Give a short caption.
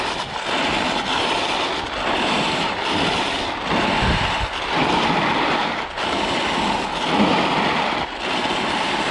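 Short Crossblades skiblades scraping and carving over hard-packed groomed snow.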